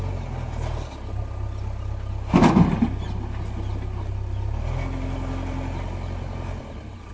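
Diesel engines of a JCB 3DX backhoe loader and a tractor running steadily. About two and a half seconds in there is a loud, brief crash as a bucketful of soil is dumped into the tractor's trolley.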